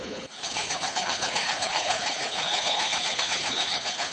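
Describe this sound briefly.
Taiwan Railway EMU3000 electric multiple unit running through the station without stopping: a fast, even clatter of wheels on the rails over a steady hum.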